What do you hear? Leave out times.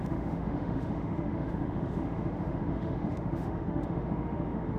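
Mercedes-Benz Citaro facelift city bus standing with its engine idling, a steady low hum.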